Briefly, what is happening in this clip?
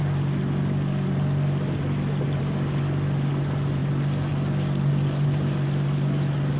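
Small boat's motor humming steadily at a constant low pitch, under an even wash of water and wind noise.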